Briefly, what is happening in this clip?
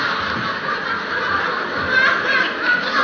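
A live audience laughing together, the laughter slowly easing off.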